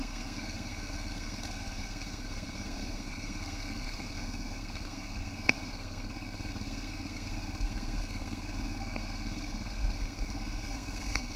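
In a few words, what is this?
motorcycle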